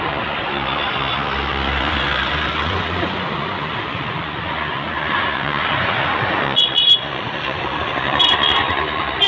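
Heavy road traffic in a jam: engines running and tyre noise close by, with several short horn toots in the last few seconds.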